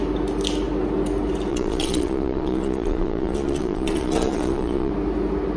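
A steady low hum, with a few brief soft rustles and clicks of hair being gathered and pinned up by hand.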